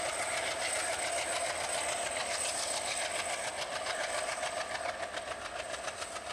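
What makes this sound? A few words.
diesel locomotive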